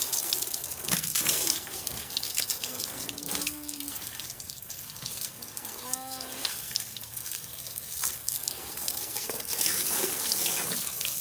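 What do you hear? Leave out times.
Water from a garden hose spraying and splashing onto a car's body panels, the hiss and splatter swelling and fading as the stream is moved over the car.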